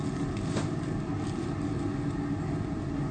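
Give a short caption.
Steady hum and rumble inside a SEPTA Market-Frankford Line el car standing at the platform with its doors closed.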